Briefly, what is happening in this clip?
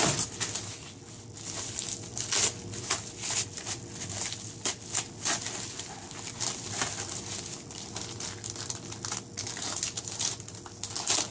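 Thin plastic packaging bags crinkling and rustling in the hands as accessories are pulled out and unwrapped.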